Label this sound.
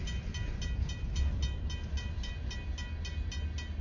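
freight train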